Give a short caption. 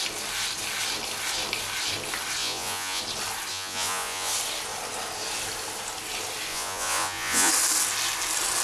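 Water spraying from a handheld shower head onto a wet cat's fur.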